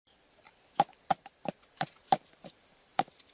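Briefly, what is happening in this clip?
Kitchen knife cutting raw pumpkin held in the hand into cubes.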